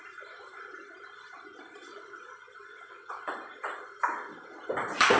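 Table tennis rally: a celluloid ping-pong ball clicking off the paddles and bouncing on the table, a quick series of sharp taps starting about three seconds in, loudest near the end.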